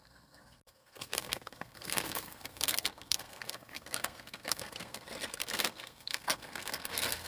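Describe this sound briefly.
Plastic food packaging crinkling and rustling in quick irregular crackles as it is handled and torn open.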